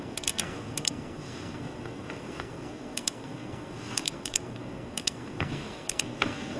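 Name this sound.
computer mouse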